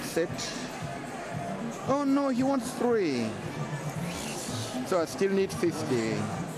Vallilan makasiinit (Valtterin kirpputori), Aleksis Kiven katu, Helsinki, Suomi - At the flea market Valtteri
A man from Africa is looking for a video projector at the "Valtteri" flea market in Vallila, Helsinki.